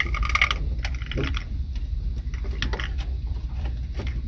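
Irregular light clicks, taps and scrapes of plastic as a corrugated bilge hose and a metal hose clamp are worked by hand onto the outlet of a plastic bilge pump, with a short scraping rub in the first second.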